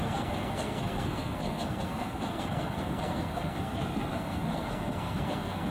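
Narrow-gauge steam train moving away over the track: a steady rumble from the freight wagons, with faint repeated clicks from the wheels on the rails.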